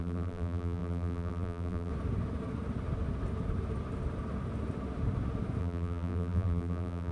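Steady background hum and noise with no distinct events, like a running fan or distant traffic.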